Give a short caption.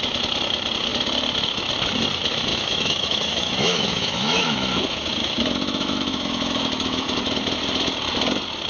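Enduro motorcycle engine revving up and down over and over as the bike rides a rough woodland trail.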